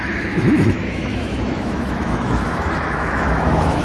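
Outdoor road ambience: wind on the microphone and passing traffic, with a brief louder sound under a second in.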